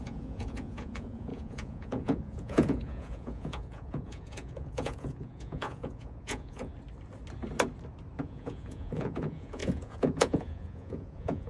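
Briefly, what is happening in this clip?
Irregular small clicks and taps of metal hardware being handled and fitted at the wing mounts on the underside of a car trunk lid, while a bolt is set in place.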